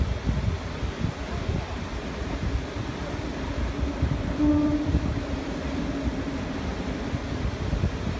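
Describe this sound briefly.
Steady rush of a waterfall, with wind buffeting the microphone.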